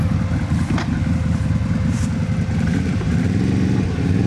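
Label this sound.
ATV engine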